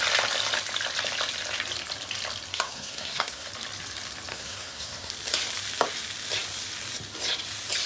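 Rice sizzling as it is tipped into hot oil in a black metal karahi, loudest as it first goes in, then stirred with a spatula, with a scatter of sharp scrapes and clicks against the pan.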